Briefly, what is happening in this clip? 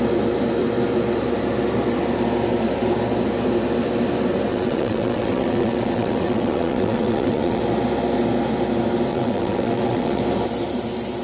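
A steady fan hum runs throughout.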